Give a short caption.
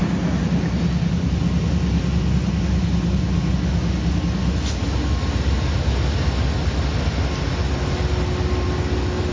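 Union Pacific Big Boy 4014's steam-hauled train rolling past, a steady heavy rumble and clatter of wheels on the rails.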